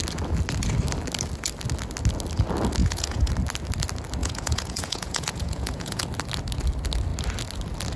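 Small wood campfire crackling, with frequent sharp pops and snaps, one louder pop about five seconds in. Wind runs across the microphone underneath as a low rumble.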